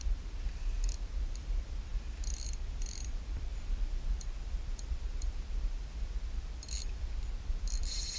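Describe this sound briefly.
Spinning reel clicking in short, irregular bursts while a hooked fish is being played on light line, over a low steady rumble.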